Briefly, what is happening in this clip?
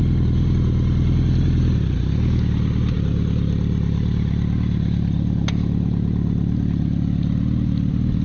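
Motorcycle engines running steadily at low road speed.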